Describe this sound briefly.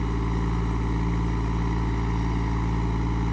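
Eicher 368 tractor's diesel engine running steadily under heavy load as it strains to haul a sand-loaded trailer that is stuck in soft ground, hard enough to lift the front wheels.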